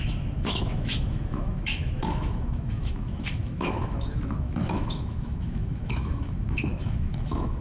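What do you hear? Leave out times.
Tennis play on a hard court: a string of sharp, irregular hits of the tennis ball off rackets and court, mixed with shoe scuffs, over a steady low rumble.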